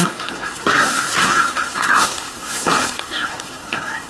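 Footsteps on dry straw and dirt: a handful of irregular steps.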